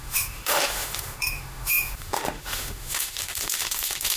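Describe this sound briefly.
Dry hamster snacks (dried fruit and vegetable chips, a dried herb and flower mix) rustling as they are scooped out of plastic storage containers and poured into a glass jug. Plastic lids click and the scoop clinks against glass and plastic.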